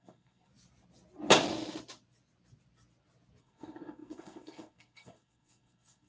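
A man's breathy laughter: one loud burst about one and a half seconds in, then a quieter run of chuckling about a second long, with light clicks and rustles in between.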